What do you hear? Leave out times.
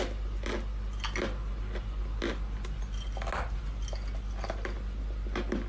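Close-up crunching of hard white chalk being bitten and chewed.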